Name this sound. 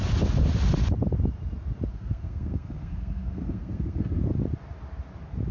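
wind noise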